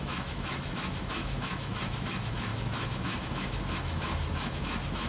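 Ink pen scratching quick, even cross-hatching strokes on paper, faint, about five strokes a second.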